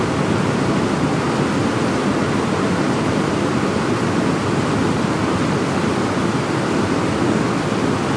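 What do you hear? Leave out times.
Fast-flowing mountain river rushing over rocks and a small concrete weir: a steady, unbroken rush of white water.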